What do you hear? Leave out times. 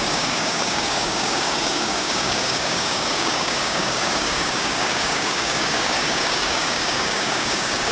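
Water of a rocky mountain stream running over stones and small cascades.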